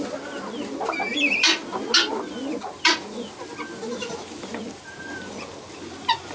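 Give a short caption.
Helmeted guineafowl calling: scattered short, sharp calls and small chirps.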